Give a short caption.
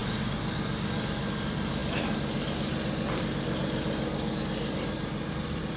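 BNSF freight train passing: diesel locomotive engines running and a line of covered hopper cars rolling by with steady wheel-on-rail noise.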